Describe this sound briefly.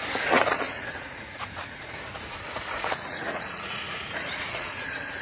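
Small brushed-motor RC drift car, the HBX Haiboxing 2103, driven in repeated slides on asphalt. The electric motor whines as it speeds up and eases off, and the tyres scrub and skid across the pavement in surges.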